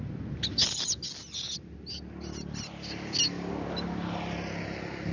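Long-tailed macaque giving a run of high, shrill squeals: a longer call about half a second in, then several short ones up to about three seconds in.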